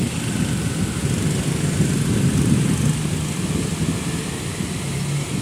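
Wind buffeting the microphone: a heavy, fluttering low rumble, with a faint low hum coming and going about halfway through and again near the end.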